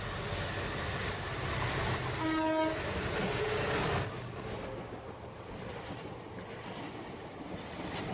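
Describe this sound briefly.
Trains passing through a station.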